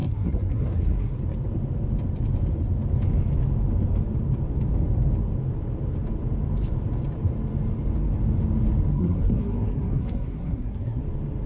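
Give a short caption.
Car interior noise while driving: a steady low engine and tyre rumble.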